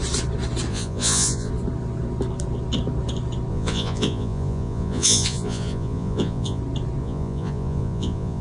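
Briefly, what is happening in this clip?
Scattered small clicks and taps from handling nail-care tools and a cardboard box at a table.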